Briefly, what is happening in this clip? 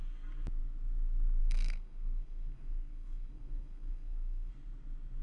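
Jeep Wrangler driving slowly along a muddy off-road trail: a steady, deep engine and drivetrain rumble with tyre noise over mud and ruts.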